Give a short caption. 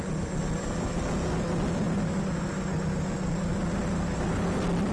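Brushless motors and propellers of a ZMR250 racing quadcopter in flight, heard through its on-board camera: a loud, steady hum.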